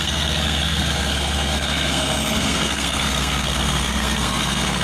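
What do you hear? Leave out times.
SAME Laser 100 tractor's diesel engine running under load as it hauls a trailer piled with sugar cane.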